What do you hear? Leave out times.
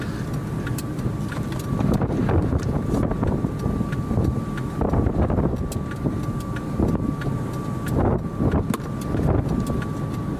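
Gusty wind buffeting the microphone.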